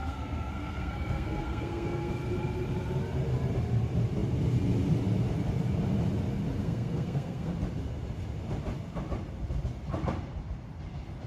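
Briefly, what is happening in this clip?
A Suin–Bundang line electric train pulling out of the station.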